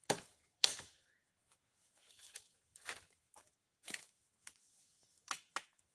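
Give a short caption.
Machete blade chopping into a wooden tree branch. Scattered blows come first.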